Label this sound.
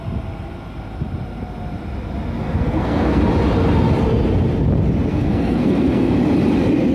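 train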